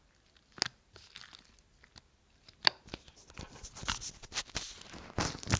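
Thick slime with small beads mixed into it, squeezed and kneaded by hand close to a phone microphone. First come a few sharp, separate pops about a second apart; then, from about halfway, a dense run of wet crackling and squelching that is loudest near the end.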